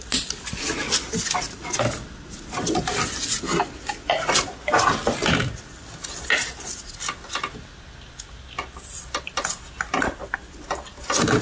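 Mostly near silence, with scattered faint plastic clicks and rustles of gloved hands fitting an ignition coil and its plug connector into a Mercedes SLK 350's V6 with the engine off.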